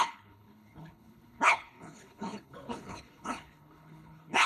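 Small dog barking in play, about six sharp barks, the loudest near the start, about one and a half seconds in, and near the end.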